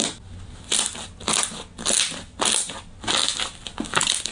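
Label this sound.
slime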